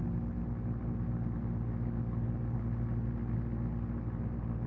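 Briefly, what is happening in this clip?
Ultralight's Rotax 582 two-stroke engine running steadily with wind rush through approach and landing.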